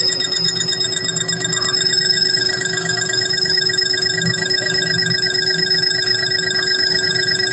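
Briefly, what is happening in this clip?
Metal lathe turning and facing a thin metal disc held between the chuck and a tailstock centre. It gives a steady, high-pitched ringing whine made of several held tones that flutter slightly, with no break.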